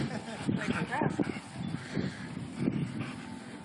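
Two dogs growling in play while wrestling over a balloon, in short irregular bursts, with a brief higher whine about a second in.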